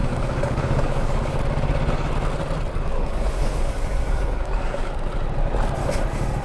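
Motorcycle engine running steadily at low speed as the bike rolls along, its firing pulse even and unchanging.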